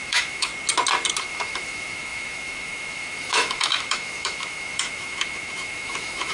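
Small sharp metal clicks and taps as thumb screws are handled and started onto the bolts of a CPU cooler's mounting rail, coming in two short clusters: one at the start and another around the middle.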